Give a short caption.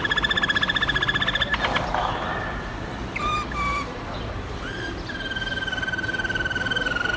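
Waterslager (Malinois) canary singing: rapid rolling trills.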